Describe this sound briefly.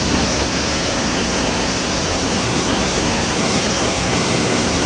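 River water cascading over rocks through a narrow rock gorge: a steady, unbroken rush of white water.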